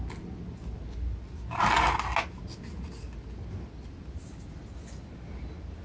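Fingers pressing potting soil down in a thin plastic pot, heard as one short scratchy rustle about two seconds in that ends in a sharp click. Otherwise faint room tone.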